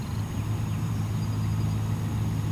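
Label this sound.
hum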